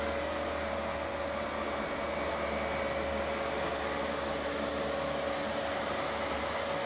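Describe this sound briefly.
Vax Platinum Power Max carpet washer's suction motor running steadily and noisily while cleaning carpet, with a constant whine over a rushing hiss that wavers only slightly in level.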